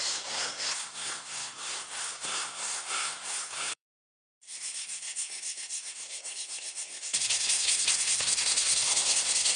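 A strip of abrasive sanding belt is pulled back and forth by hand around a knife's copper handle scales, giving even rasping strokes about two to three a second. After a short break the strokes come faster. A little past halfway they give way to a louder, denser, steady sanding rasp.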